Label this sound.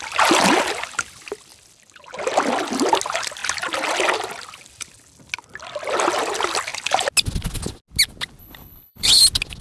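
peafowl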